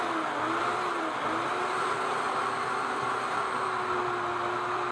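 Drain-cleaning machines running under a kitchen sink, a flexshaft and a suction vacuum clearing a blocked pipe. A loud, steady motor rush with a hum that wavers in pitch, then holds steady from about one and a half seconds in.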